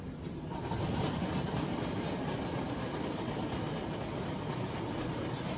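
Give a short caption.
Industrial machinery running in a forging shop: an automatic magazine feeding square steel bars onto a roller line, with a steady rumble and clatter.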